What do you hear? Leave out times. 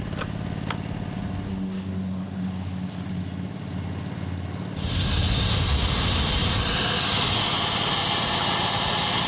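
Small gasoline engine of an aircraft tug running steadily at idle.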